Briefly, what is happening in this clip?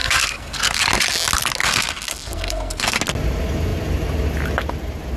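A car tyre rolling over and crushing small plastic toys on asphalt.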